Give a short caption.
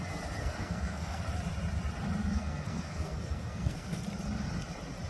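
Wind buffeting the microphone over open water: a loud, uneven low rumble with a hiss of sea noise above it, steady throughout.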